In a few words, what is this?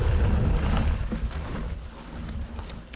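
mountain bike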